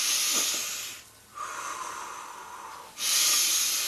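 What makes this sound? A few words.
breathing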